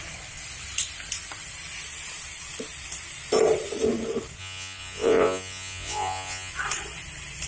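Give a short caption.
Macaroni and meat topping sizzling in a frying pan with a little water.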